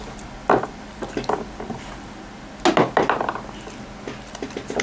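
A small hard toy knocking and clicking on a wooden desk top as a German shepherd puppy mouths and pushes it with its nose. There is a sharp knock a little under a second in, a quick cluster of knocks and clicks about three seconds in, and light ticks between.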